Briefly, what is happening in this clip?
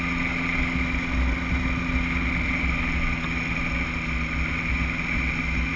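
Weight-shift microlight trike's engine and pusher propeller running at low power while the trike rolls on grass.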